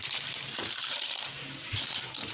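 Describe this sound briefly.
A metal ladle scooping cooked shellfish from a wok into a ceramic bowl: the shells clink and clatter against the ladle and the bowl in quick, irregular bursts.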